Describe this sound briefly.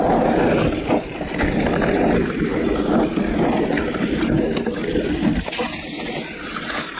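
Riding noise of a Giant Reign E+ electric mountain bike on a trail: a constant rush of tyre and wind noise that rises and falls. Sharp knocks and rattles from the bike come through as it goes over bumps.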